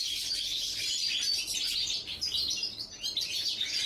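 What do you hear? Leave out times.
A flock of European goldfinches singing and twittering together.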